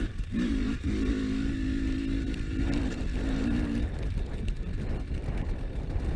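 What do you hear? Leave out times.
GasGas EC300 two-stroke enduro motorcycle engine running as the bike is ridden up a rough track, its pitch rising and falling as the throttle opens and closes.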